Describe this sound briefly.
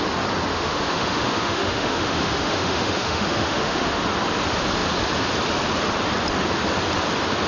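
Small waterfalls rushing over rock ledges into a river pool: a loud, steady, even roar of falling water.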